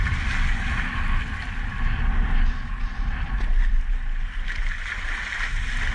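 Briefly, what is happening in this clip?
Wind rumbling on the microphone over choppy, wind-driven water washing and splashing against a sea kayak's hull.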